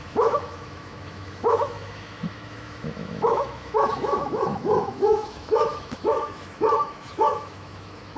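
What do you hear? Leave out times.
A dog barking over and over.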